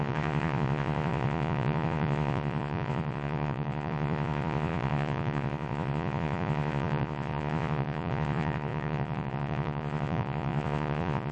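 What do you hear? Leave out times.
A big rig's diesel engine running steadily at cruise, heard from inside the cab with road noise: an even low drone that neither rises nor falls.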